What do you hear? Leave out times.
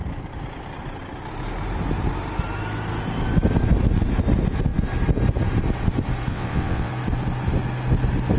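Diesel log truck idling.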